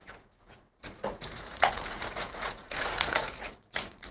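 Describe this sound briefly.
Foil-wrapped trading card packs crinkling and a cardboard box flap rustling as the packs are pulled from a hobby box and stacked by hand. It comes as a string of short, irregular, faint rustles.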